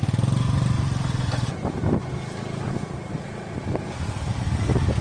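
Motorcycle engine running steadily under way, a loud low drone. It eases off a little about two seconds in and picks up again toward the end.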